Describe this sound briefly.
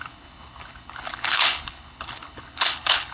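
Plastic 3x3 Rubik's cube being turned by hand.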